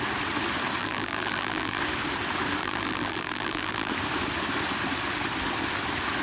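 A small stream rushing steadily as it pours over rocks in a little cascade.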